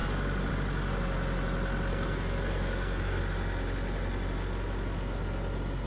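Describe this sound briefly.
Kubota tractor's diesel engine running steadily while it carries a tote of firewood on pallet forks.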